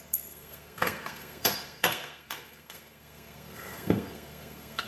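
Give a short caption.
Hand hammer striking steel, driving a pin out of a tractor three-point hitch arm: a dozen or so sharp, irregularly spaced metallic blows, some ringing.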